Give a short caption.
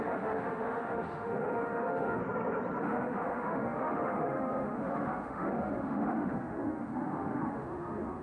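Loud jet noise from an F-4EJ Phantom II's twin J79 turbojets as the jet flies past.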